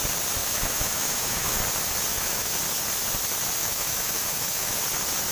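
Stainless-steel pressure cooker on a gas flame venting steam, a loud, steady hiss.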